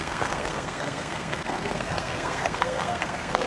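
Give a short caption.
Indistinct voices of several people talking at a distance over a steady wash of outdoor noise, with no clear words.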